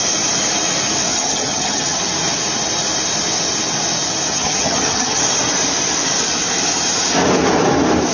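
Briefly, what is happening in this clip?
Steady hiss of a gas torch flame heating the bronze trophy during hot patination.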